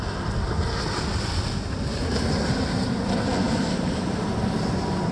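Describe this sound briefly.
Boat engines running with a steady low hum under the rush of waves and water, with wind buffeting the microphone.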